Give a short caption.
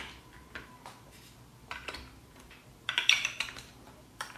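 Large plastic building blocks being handled and snapped together, a series of irregular sharp clicks and plastic knocks, some in quick pairs and clusters.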